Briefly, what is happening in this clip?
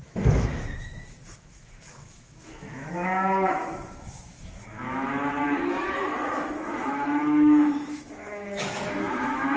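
A herd of young cattle mooing and bellowing, many calls overlapping one another almost without pause.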